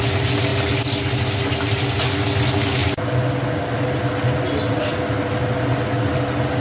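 Chicken wings deep-frying in oil in a wok on their second fry for crispness: a steady crackling sizzle. About three seconds in it cuts abruptly to a wok of pork and bamboo shoots simmering, softer and duller, over a steady low hum.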